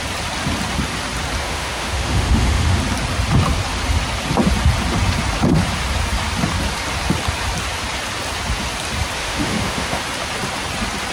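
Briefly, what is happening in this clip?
Steady rain falling, with scattered sharp taps of single drops.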